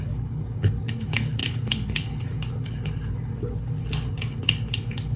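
A quick, uneven series of light clicks and taps from small hard objects being handled, opening with one louder click, over a low steady hum.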